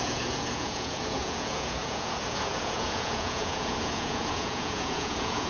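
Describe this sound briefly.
Standard-gauge electric model train, a scratch-built McKeen motor car, running on three-rail tinplate track: a steady whir of the motor and wheels on the rails that holds an even level throughout.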